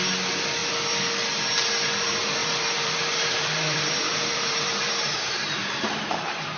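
Steady, loud rushing whir of a motor-driven blower, like a vacuum cleaner, with a high whine that slides down in pitch and fades about five seconds in. A couple of short knocks come around five and a half seconds in.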